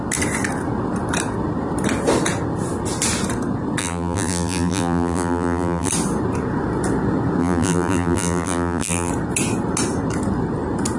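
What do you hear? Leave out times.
Light plastic clicks and taps, scattered and irregular, as a toy wheeled trash bin is handled and set against the hopper of a First Gear model rear-loader garbage truck, over a steady background hiss.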